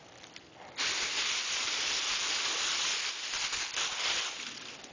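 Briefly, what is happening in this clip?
Dry fallen leaves crunching and crackling loudly as a dog rolls and thrashes about in them. The sound comes in long spells with short lulls, ending in a short last burst.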